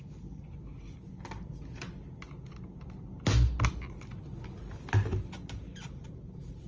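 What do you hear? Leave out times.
Plastic clicks and knocks as a Sony Discman D-88 portable CD player is handled, its lid and parts snapped and a headphone plug pushed into its jack.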